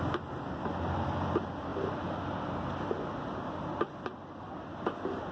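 Steady rushing background noise, with about seven sharp clicks and taps scattered through it, typical of a spoon and cooking utensils knocking against a pan of cocada as it is stirred.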